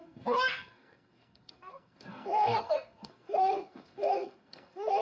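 Baby laughing in a run of short, high bursts, starting with a squeal about half a second in and followed by four separate laughs.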